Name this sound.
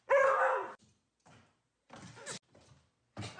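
dog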